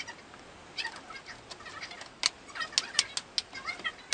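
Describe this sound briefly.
Plastic clips of an HP Chromebook 11 G5 keyboard snapping into the laptop's case as it is pressed down.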